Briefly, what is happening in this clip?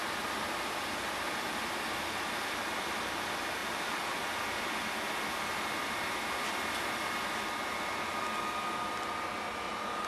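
Korail 8200-series electric locomotive 8207 standing with its equipment running: a steady whir with several high whining tones.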